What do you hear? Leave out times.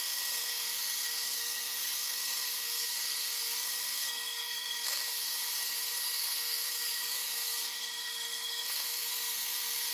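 Electric heat gun running steadily, an airy fan hiss over a constant motor hum, blowing hot air to soften vinyl wrap. The hiss changes briefly a few times, as the gun is moved.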